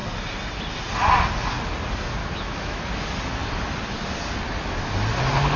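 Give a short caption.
Metre-gauge Harz steam tank locomotive 99 7232-4 moving slowly, steam hissing from its open cylinder drain cocks.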